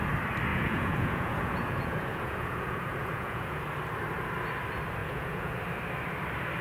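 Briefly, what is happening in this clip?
Airbus A320-216's CFM56 jet engines running steadily as the airliner rolls along the runway after landing: an even, steady noise with no sudden changes.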